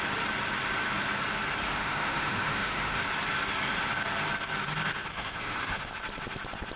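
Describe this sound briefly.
Wood lathe running with a steady hum while a wooden stick is held against the spinning wooden workpiece.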